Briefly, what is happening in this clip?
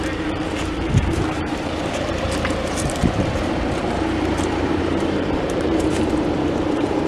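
Tractor engine idling steadily.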